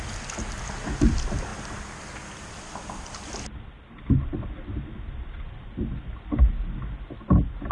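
Wind and water noise around a fishing kayak, with a handful of dull knocks on the kayak as a fish is landed, bunched toward the end.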